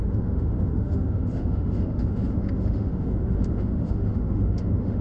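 A person chewing a mouthful of sandwich, with small scattered mouth clicks and a sharper click near the end, over a steady low hum inside the car.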